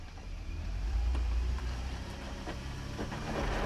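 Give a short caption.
Off-road 4x4 engine running at low speed on a rocky trail, with a few sharp knocks from the rocks under the vehicle.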